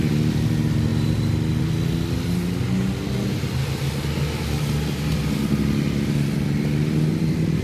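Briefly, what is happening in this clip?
Yamaha MT-07's parallel-twin engine under way.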